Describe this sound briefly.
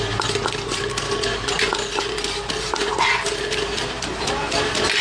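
A metal spoon and pestle clink and scrape against a wooden mortar as salad is scooped out onto a plate. The sharp clicks come at irregular intervals throughout, over a faint steady hum.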